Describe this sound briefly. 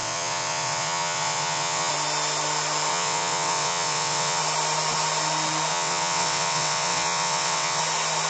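Flexible-shaft rotary tool running steadily at speed, its small brass wire brush scrubbing the aluminium engine casing of a Suzuki FZ50 to clean it.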